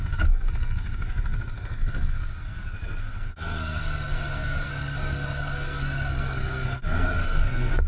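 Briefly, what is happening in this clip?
ATV engines running and revving as a quad churns through deep mud, its wheels spinning and throwing mud. The sound changes abruptly several times.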